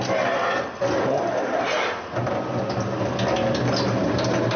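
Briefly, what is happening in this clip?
Water spraying from a kitchen sink tap into the sink, a steady hiss with spattering, over a steady low mechanical hum.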